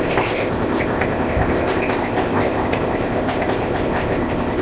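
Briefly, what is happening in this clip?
R188 subway train on the elevated Flushing Line express track running past: a long, steady rumble of steel wheels on rail with clickety-clack over the rail joints.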